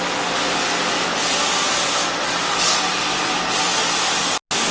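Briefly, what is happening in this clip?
Wide-format inkjet printer printing a poster.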